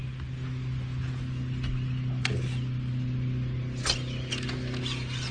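Steady low hum of an electric bow-mount trolling motor, with a few sharp clicks and ticks over it.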